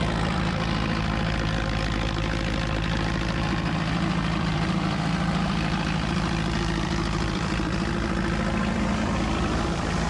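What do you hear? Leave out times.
Haramba thresher running with its driving engine at a steady speed: a continuous, even machine hum with a steady low drone.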